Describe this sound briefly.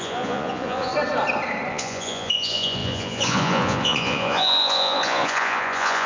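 Indoor volleyball game sounds in a large, echoing sports hall: a ball bouncing on the floor and being struck, many sharp hits throughout, with players' voices calling out.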